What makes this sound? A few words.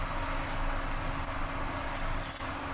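razor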